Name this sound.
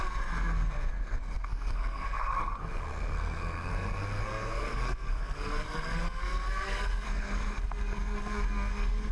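kart engine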